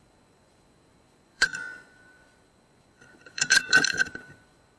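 A single sharp shot from an S200 PCP air rifle about one and a half seconds in, with a short ring after it. About two seconds later comes a quick run of metallic clicks as the bolt is cycled to load the next pellet.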